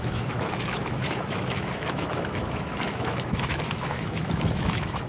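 Water lapping and splashing against a kayak's plastic hull, heard as many small ticks over the rumble of wind on the microphone.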